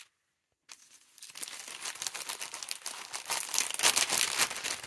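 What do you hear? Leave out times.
Clear plastic cellophane sleeve crinkling as hands handle it, in two stretches of crackling.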